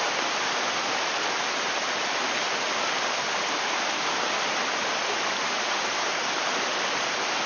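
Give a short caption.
Shallow rocky rainforest river rushing steadily over and between boulders.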